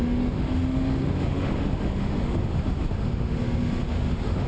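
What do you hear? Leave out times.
Audi B5 S4's twin-turbo V6 heard from inside the cabin under hard driving, its pitch climbing again and again as it accelerates and falling away at each lift or gear change.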